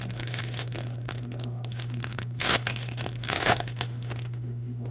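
Foil wrapper of a trading-card pack crinkling in the hands and being torn open, with two loud rips about two and a half and three and a half seconds in, over a steady low hum.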